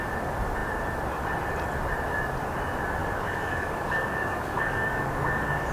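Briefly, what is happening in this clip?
Grade-crossing warning bell ringing rapidly and steadily over a constant background rumble, with a passenger train approaching from a distance.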